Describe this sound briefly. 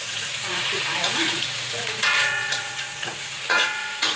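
Oil sizzling in a metal wok as field crabs are stir-fried, with a metal spatula scraping and knocking against the wok again and again.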